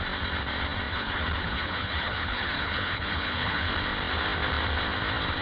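KTM 520 EXC supermoto's single-cylinder four-stroke engine running steadily under way, with heavy wind rush over the microphone.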